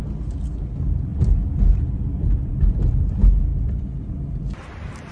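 Low road and engine rumble of a car driving, heard from inside the cabin, swelling a few times. About four and a half seconds in it gives way to a quieter hiss.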